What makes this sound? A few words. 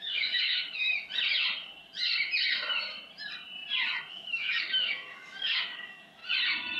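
sparrow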